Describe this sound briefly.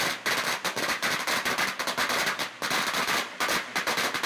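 A long string of firecrackers going off inside a conical brick firecracker-burning tower.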